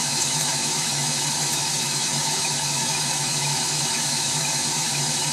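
Pink noise playing through a studio monitor speaker as a constant, even hiss. It is the reference track for balancing the levels of a virtual drum kit.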